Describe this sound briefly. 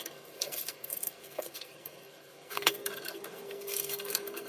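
Looping background track of clock-like ticking.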